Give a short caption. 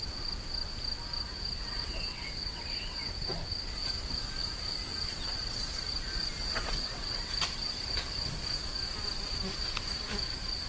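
An insect trilling steadily in one continuous high-pitched, evenly pulsing note, over a low background rumble.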